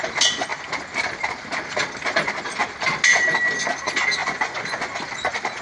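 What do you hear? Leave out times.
Hooves of a carriage pair, a Haflinger and an Appaloosa, clip-clopping in an uneven run of clicks as they pull the carriage. A few short, high ringing sounds stand out.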